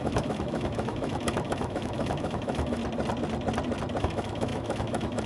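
Sewing machine running steadily at a fast, even stitching rhythm, sewing a narrow zigzag satin stitch as the quilt is moved freely under the needle.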